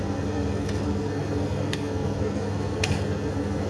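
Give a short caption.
Metal spoon scraping and clinking against a metal pot and a pressure cooker as cooked rice is spooned out and stirred into the vegetables, in scattered irregular clinks over a steady hum.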